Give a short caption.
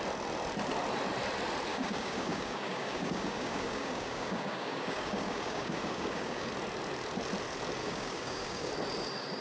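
Train carriage running along the track: a steady rumble and rattle with irregular clacks of the wheels over the rails.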